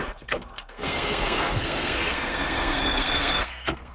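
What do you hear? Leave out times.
Dyson V8 cordless vacuum's motor running with a steady whine in two stretches, cutting off between them, with a few sharp clicks in the quieter gaps.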